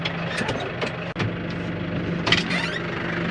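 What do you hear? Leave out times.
Tractor diesel engine idling steadily, heard from inside the cab.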